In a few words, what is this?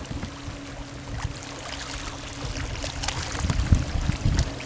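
wind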